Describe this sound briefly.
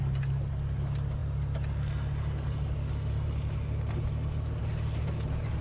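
Vehicle engine running with a steady low drone as it drives slowly along a rough, rutted dirt track, heard from inside the cab, with frequent rattles and clicks from the cab interior.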